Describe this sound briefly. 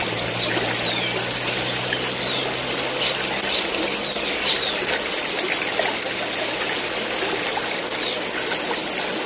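Shallow river running over rocks: a steady rush of flowing water.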